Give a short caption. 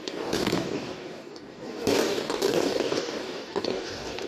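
A fireworks display.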